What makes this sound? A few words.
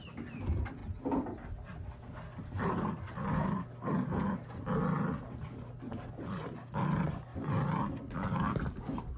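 dog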